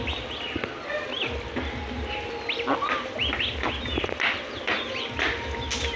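Goslings peeping, a steady run of many short, high cheeps that rise and fall. From about the middle, a few sharp clicks or taps stand out as the loudest sounds.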